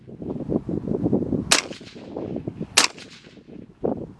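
Three suppressed .45 ACP pistol shots from a Glock 21 fitted with an Osprey 45 suppressor, spaced about a second and a quarter apart. Each is a sharp crack with a short tail.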